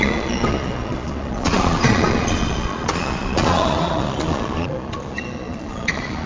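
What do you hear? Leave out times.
Badminton rally.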